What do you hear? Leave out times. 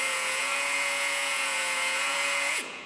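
Angle grinder with an abrasive disc grinding an X into the head of a steel frame rivet, a stage in knocking the rivets out. Its whine sags as the disc bites and climbs back.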